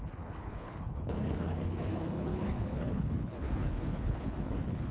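Wind buffeting the camera's microphone as it moves, a rough, fluttering low rumble. About a second in it gets louder, with a faint steady hum underneath.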